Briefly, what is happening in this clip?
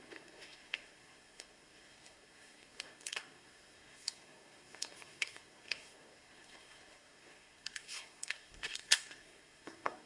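Stiff folded paper being handled: scattered crisp clicks and crinkles, coming in clusters, as the parts of an origami paper gun are pressed, creased and slotted together.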